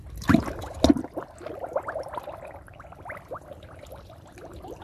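Muddy water sloshing and gurgling as a hand gropes inside a flooded hole in a mud bank, feeling for fish. There are two sharper splashes about half a second and a second in, then a run of short irregular gurgles that fades toward the end.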